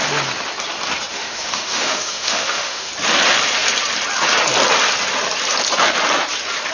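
Water sprinkling from a metal watering can's rose onto leafy cabbage and lettuce plants, louder from about two and a half seconds in.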